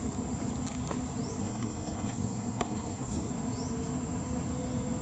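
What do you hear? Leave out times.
Insects droning, one steady high-pitched tone.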